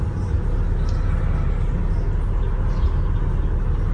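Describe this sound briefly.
London bus engine and road noise heard from inside the passenger deck.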